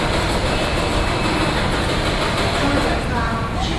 Kaohsiung Station, Taiwan - Station hall
In the station lobby, Voice message broadcasting station, Construction site noise